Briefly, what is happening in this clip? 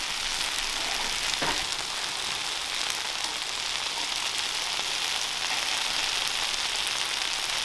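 Pork kimchi stir-fry sizzling steadily on foil on a hot steel teppan griddle.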